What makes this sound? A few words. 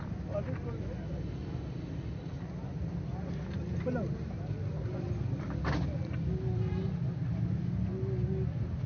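car engine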